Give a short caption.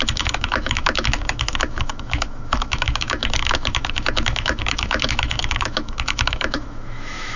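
Continuous fast typing on a Discipline 65 custom mechanical keyboard with lubed Alpaca linear switches, a POM plate and an acrylic case: a steady stream of key clacks, broken by a few brief pauses.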